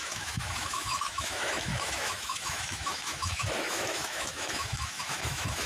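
Yoked pair of bullocks walking over soft tilled soil, their hooves giving faint, irregular plodding steps.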